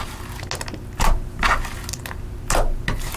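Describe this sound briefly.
Clear slime mixed with red eyeshadow powder being kneaded, stretched and folded by hand: a continuous stream of sticky crackles and small pops.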